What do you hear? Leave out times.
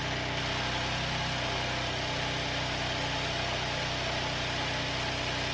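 BMW S55 twin-turbo inline-six idling steadily on its first run after a crank hub replacement. It is running smoothly, as the motor should when the new hub is sound.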